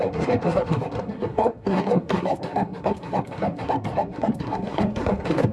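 A small hand saw cutting with quick, even back-and-forth rasping strokes, about five a second.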